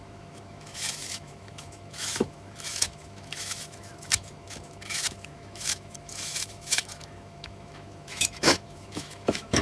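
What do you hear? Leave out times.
Kitchen scissors snipping apple into chunks over a plastic food container, one sharp snip after another.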